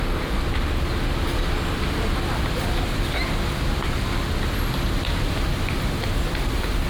Jinghua Park, Datong Dist., Taipei City - in the Park
in the Park, Traffic sound, sound of birds, Child